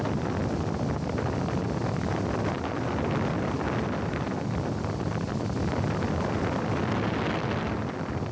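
Wind rushing over the microphone of a camera carried on an RC airplane in flight, with the plane's motor running underneath as a steady noise.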